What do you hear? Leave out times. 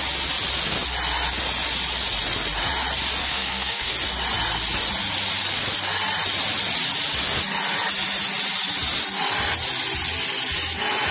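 Angle grinder in a homemade saw-sharpening machine running and grinding the teeth of a long saw band.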